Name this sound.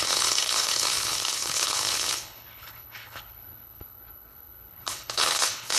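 welder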